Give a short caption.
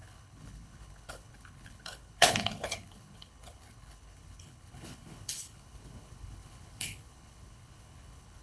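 Plastic eyeshadow palette case being handled: scattered light clicks and taps of hard plastic.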